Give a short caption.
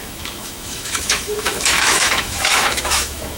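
Paper rustling as sheets are handled and pages turned.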